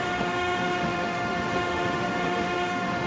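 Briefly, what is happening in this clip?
Parrot Disco fixed-wing drone's electric pusher-propeller motor buzzing, heard from the onboard camera with wind rushing past.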